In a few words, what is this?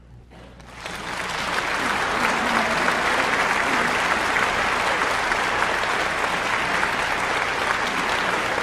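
audience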